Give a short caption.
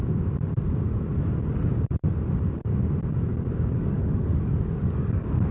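Steady road noise from a moving vehicle, with wind rushing over the microphone.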